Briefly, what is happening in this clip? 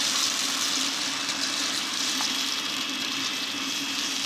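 Sweet and sour sauce hitting a hot pot of fried rice and vegetables.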